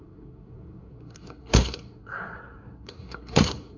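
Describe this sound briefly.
A few sharp clicks and taps from a Cessna 172 fuel level sender being pressed and jiggled by hand, worked to try to trigger its intermittent fault.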